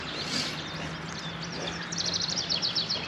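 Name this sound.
bird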